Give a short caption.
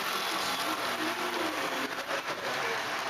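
HO scale model passenger train, led by a Southern Pacific SDP45 model, rolling past on the track with a steady whirring, rattling run of motor and wheels on rail.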